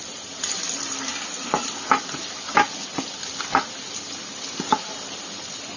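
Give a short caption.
Marinated, batter-coated chicken pieces sizzling steadily as they shallow-fry in hot oil in a nonstick pan over a low flame.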